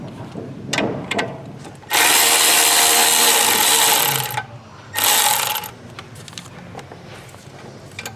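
Cordless power ratchet running, spinning off the bolt of the turbocharger-to-exhaust-pipe clamp. There is one long run of about two and a half seconds, then a short burst, with a few clicks of the tool being handled around them.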